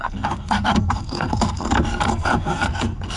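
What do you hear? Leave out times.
Fillet knife cutting down an oyster toadfish's spine on a plastic cutting board: a run of quick, irregular scraping strokes as the blade works along the bone.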